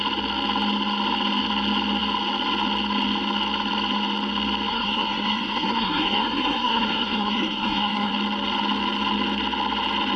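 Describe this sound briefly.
Milling machine running an end mill along the inside edge of a metal T6 turbo exhaust flange: a steady motor hum with a high cutting whine.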